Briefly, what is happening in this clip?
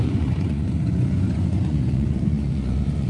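A group of cruiser motorcycle engines running together at low revs, a steady low rumble.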